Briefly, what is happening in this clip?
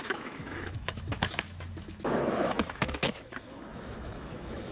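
Skateboard rolling on rough asphalt and grinding a concrete ledge, with many sharp clacks from the tail popping, the trucks hitting the ledge and the board landing, over repeated frontside Smith grind attempts.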